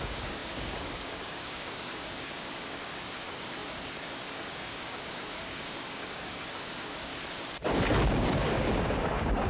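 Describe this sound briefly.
Sea surf washing on the beach.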